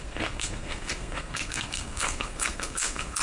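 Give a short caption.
Close-mouthed chewing and crunching of raw vegetables and rice eaten by hand.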